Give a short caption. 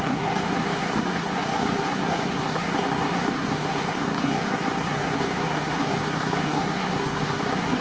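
Smarter Tools GP-9500EB portable gasoline generator running steadily at a constant, even speed.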